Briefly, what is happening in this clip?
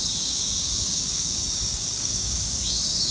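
Insects calling in a steady high drone.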